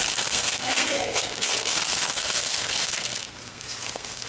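Plastic shopping bag crinkling as it is scrunched in the hand, a run of soft crackles that dies away about three and a half seconds in.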